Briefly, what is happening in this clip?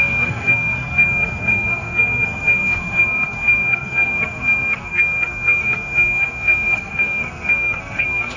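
NOAA 19 weather satellite's APT image signal, demodulated by an SDR receiver.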